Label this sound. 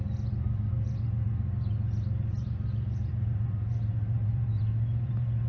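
engine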